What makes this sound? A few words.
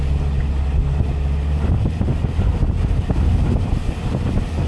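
outboard motor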